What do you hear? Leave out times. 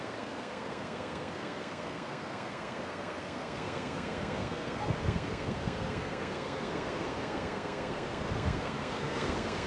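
Ocean surf breaking in a steady wash of white water.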